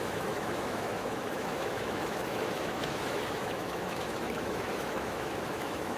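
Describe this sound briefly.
Steady, even rush of moving water.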